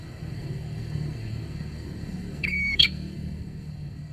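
A caged tailorbird gives one short, sharp call about two and a half seconds in: a held note that ends in a higher chip. A steady low rumble runs underneath.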